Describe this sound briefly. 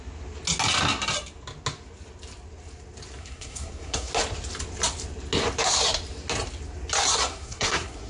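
A spoon scraping and knocking against a metal cooking pot as potato salad is mixed.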